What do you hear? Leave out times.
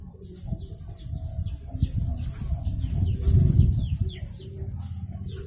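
A small bird chirping over and over.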